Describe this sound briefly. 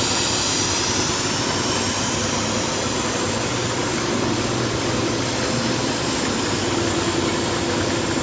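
Steady running din of a high-pressure air-conditioning hose peeling and printing line: electric gear motors, belt haul-off and spinning peeling heads.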